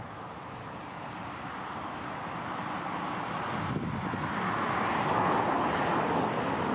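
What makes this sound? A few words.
road traffic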